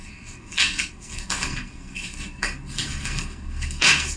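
Protective plastic packaging being pulled and torn off a new mini BMX: irregular crinkling and rustling, with a sharp snap just under a second in and a louder one about four seconds in.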